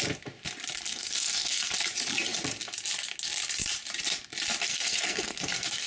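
Foil trading-card booster pack wrapper crinkling and crackling irregularly as it is handled and torn open.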